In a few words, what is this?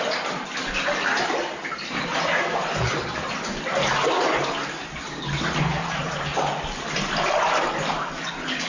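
wading water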